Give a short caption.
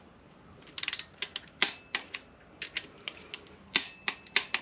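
Ratchet and torque wrench clicking and clacking on the bolts of a Honda K24 short block as they are loosened and retorqued.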